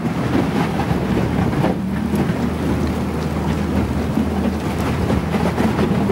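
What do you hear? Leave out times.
A small boat's motor runs steadily with a low hum while the hull breaks through thin river ice, with continuous crackling and scraping of ice against the hull.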